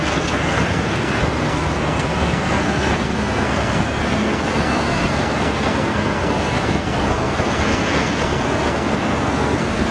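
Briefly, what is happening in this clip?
Truck engine running steadily to drive the Ace lugger hoist's hydraulics as it lifts and tips a loaded container, a rumbling hum with a faint steady tone.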